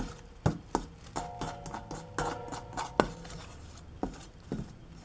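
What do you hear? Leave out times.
A metal spoon stirring a wet flour-and-bean batter in a stainless steel bowl, scraping and clinking against the bowl's sides, with the bowl ringing briefly a few times.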